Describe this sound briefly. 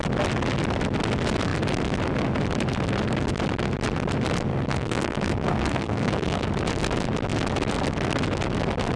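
Suzuki C1800R's V-twin engine running at a steady cruise, heard from on the bike, with heavy wind noise on the microphone.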